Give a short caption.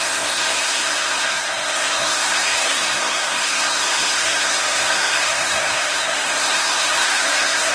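Handheld cordless vacuum cleaner running steadily, a hiss with a steady motor whine, as its nozzle is drawn through a long-haired cat's fur.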